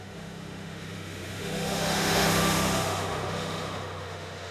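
Motorcycle riding past on a road: a steady engine note that swells to its loudest about halfway through as the bike passes, then fades as it rides away.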